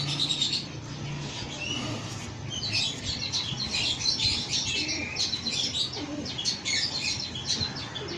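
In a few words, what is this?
pigeon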